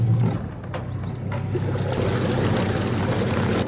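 Bass boat's outboard motor running steadily, a low hum under a steady rush of water and wind noise.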